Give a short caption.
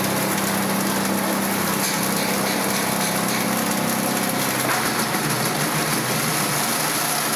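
Model CS 5 electric single-shaft shredder running steadily while it shreds waste rubber inner tubes: a continuous loud mechanical grinding over a motor hum.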